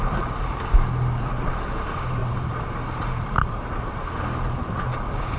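Twin Suzuki outboard motors running with the boat under way: a steady low engine hum under wind and water noise. A sharp knock about three and a half seconds in, with a smaller one about a second in.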